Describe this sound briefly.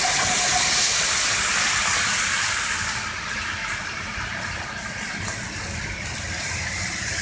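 White wine hitting a very hot skillet of olive oil and searing steak.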